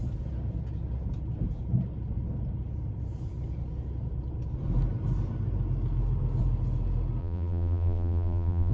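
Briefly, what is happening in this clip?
Semi-truck's diesel engine running, heard from inside the cab while the truck drives.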